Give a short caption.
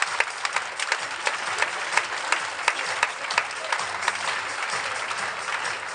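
Theatre audience applauding.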